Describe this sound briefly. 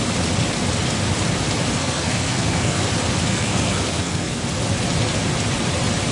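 Heavy rain falling steadily on trees and leaves.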